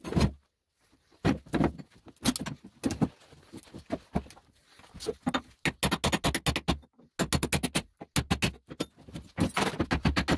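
Hammer blows on a small electric motor's cast aluminium housing clamped in a steel vise, cracking it off the copper-wound stator. The metal-on-metal strikes come in quick runs with short pauses between them, fastest a little past the middle.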